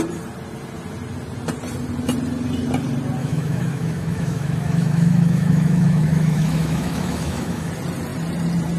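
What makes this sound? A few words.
crankshaft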